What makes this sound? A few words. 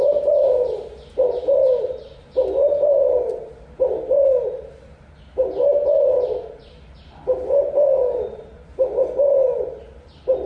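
dove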